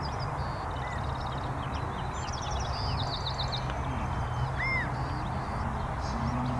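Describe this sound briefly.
Steady wind noise with small birds chirping and trilling again and again, and a few short low calls from other birds.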